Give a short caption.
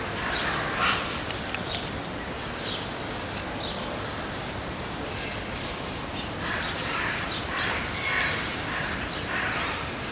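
Birds calling in short chirps, with a few thin high whistles that slide down in pitch, over a steady outdoor background hiss.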